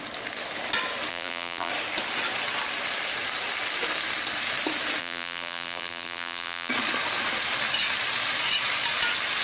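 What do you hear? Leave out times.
Pre-boiled mutton pieces sizzling in hot ghee with ginger-garlic paste in a steel kadhai.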